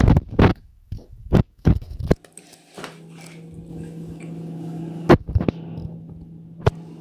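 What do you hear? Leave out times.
Camera being handled and knocked about: a string of sharp knocks and thumps, irregularly spaced.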